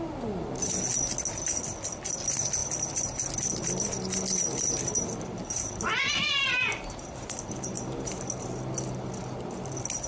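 A long-haired grey kitten meowing: a low meow near the start and a loud, high, wavering mew about six and a half seconds in. A jingling rattle runs from about half a second in until just before the high mew.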